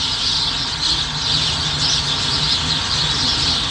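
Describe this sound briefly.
Steady background ambience: birds chirping over a low, steady hum.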